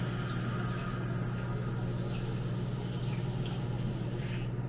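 Running water over a steady low hum; the water stops near the end.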